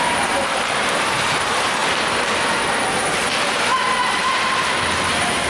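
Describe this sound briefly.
Ice hockey game sound in a large, mostly empty arena: a steady wash of rink noise with players' distant shouts and calls.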